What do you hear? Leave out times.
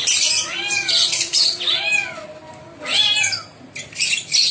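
Lovebirds calling: repeated short, arched high chirps mixed with harsh, buzzy chattering bursts, coming in clusters with short gaps.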